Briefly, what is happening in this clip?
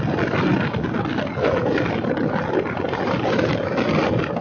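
Passenger train running along the track, heard on board: a steady rumble and rattle of the wheels and coaches.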